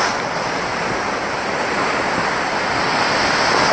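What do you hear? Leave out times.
Storm surf on the Black Sea surging and breaking against a stone sea wall.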